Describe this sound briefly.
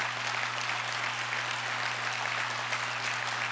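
Audience applauding steadily, the response to an applause line in a speech.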